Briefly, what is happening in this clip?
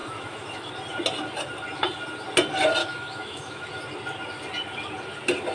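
A metal strainer-ladle clinking and scraping against a steel cooking pot as whole spices are scooped out of simmering sugar syrup. Birds chirp in the background.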